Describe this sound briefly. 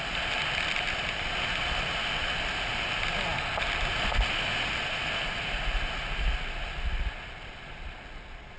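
Wind rushing over the microphone, with the hiss and rumble of wheels rolling fast on asphalt during a downhill skate run.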